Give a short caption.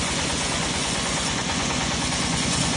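Homemade bandsaw mill running, its band blade sawing lengthwise through a mahogany log.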